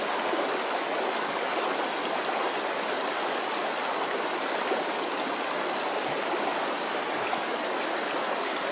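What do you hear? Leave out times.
Shallow, partly iced-over stream flowing and babbling steadily over stones.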